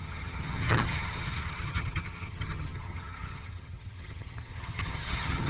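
Wind rushing over a GoPro action camera's microphone in paraglider flight, rising and falling in gusts, with a sharper surge about half a second in and quieter air around three and a half to four and a half seconds in.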